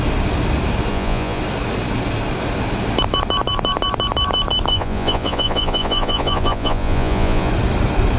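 Steady jet engine and airflow noise of a MiG-29UB on landing approach. A cockpit signal sounds a run of rapid high beeps, about seven a second, starting about three seconds in and lasting nearly four seconds with a short break in the middle.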